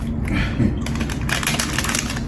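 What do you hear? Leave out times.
A snack packet being handled.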